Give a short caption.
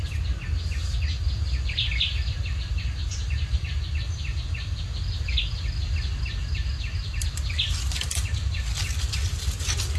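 Tropical forest ambience.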